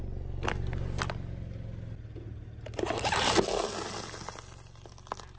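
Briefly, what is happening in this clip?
Car tyre rolling over and crushing objects on pavement: scattered crackles and snaps.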